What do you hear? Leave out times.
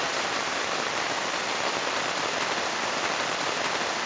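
Heavy rain falling.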